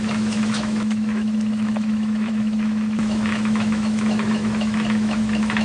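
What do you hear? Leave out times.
Fingers teasing cotton wool off a cotton bud: faint rustles and small scratches.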